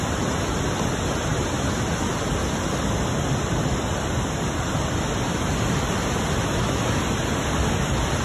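Flooded creek water pouring over the broken edge of a paved road in a steady rushing cascade, washing out the roadbed beneath the cracked asphalt.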